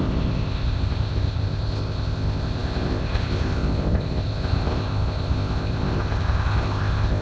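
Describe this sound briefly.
Honda NC700X's 670 cc parallel-twin engine running at an even pace under way, a steady low drone mixed with wind rushing over a bare action-camera microphone.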